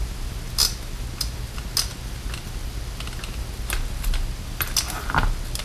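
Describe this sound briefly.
Irregular small clicks and taps of a small screwdriver and plastic and metal parts on a micro RC helicopter's rotor head as a screw is driven back in, over a faint low steady hum.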